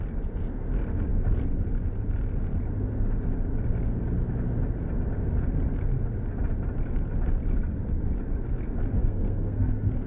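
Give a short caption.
Inside the cab of a 2007 GMC Canyon pickup on the move: steady engine drone and road rumble.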